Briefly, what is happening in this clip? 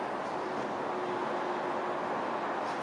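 Steady road traffic noise, an even rush of passing vehicles with no single engine standing out.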